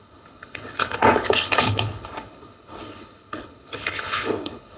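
Pages of a paperback book being turned and flipped by hand, in two rustling bursts, the first with a sharp tap about a second in.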